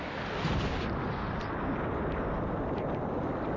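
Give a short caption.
Sea surf and wind buffeting the microphone: a steady, loud rushing noise.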